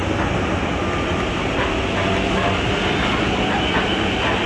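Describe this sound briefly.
Mexico City Metro Line 2 train running, a continuous rumble with a few sharp clicks.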